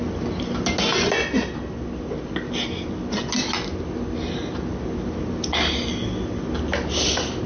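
Metal spoon and fork clinking and scraping against a dinner plate, with a stainless steel pot lid clattering as it is set back on the pot. About seven separate sharp clinks, the loudest a pair about half a second in.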